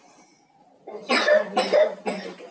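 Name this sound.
cough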